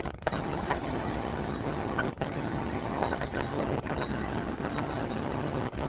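Steady road noise inside a moving vehicle at highway speed: tyre and wind noise with the engine beneath it.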